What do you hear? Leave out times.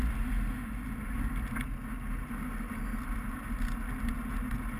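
2000 Subaru Impreza 2.5RS driving on lake ice on studded tyres: its flat-four engine running steadily under the rush of tyre and wind noise, picked up by a camera mounted outside on the car body.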